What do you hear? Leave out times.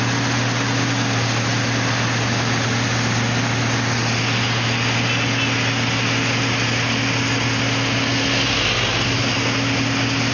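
Wirtgen W 1000 F cold milling machine running under load, a steady drone with a constant low hum beneath a broad noisy rush. Its conveyor is discharging milled asphalt into a dump truck.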